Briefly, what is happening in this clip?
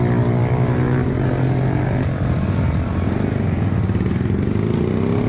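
Motorcycle engine running hard.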